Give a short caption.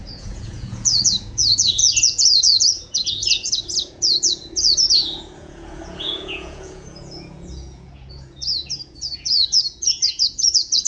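A caged white-eye singing.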